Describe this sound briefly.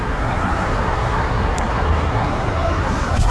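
Steady low outdoor rumble.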